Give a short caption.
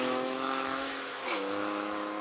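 Morgan Super 3's three-cylinder engine running at steady revs.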